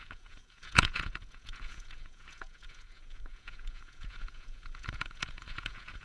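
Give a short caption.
Mountain bike rattling and clattering over rough, rocky grass on a descent, an irregular run of knocks and jolts, with the rush of riding wind on the microphone underneath.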